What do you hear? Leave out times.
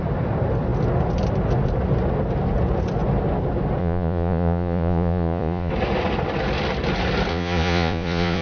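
Automatic car wash heard from inside a truck's cab: water spray and the wash's cloth brushes sweeping over the windshield and body.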